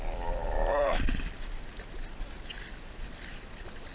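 A man's loud wordless shout, rising and breaking off about a second in, as a hooked hammerhead shark fights at the kayak's side.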